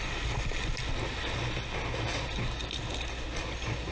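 Sea washing over the rock ledge below, a steady wash with a constant low rumble, broken by a few faint clicks.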